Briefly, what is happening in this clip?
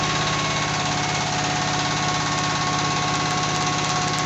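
A 25 HP stationary diesel engine running flat out, driving a belt-driven flour mill (atta chakki) that is running with it. The two make a loud, steady noise with a constant hum and does not change.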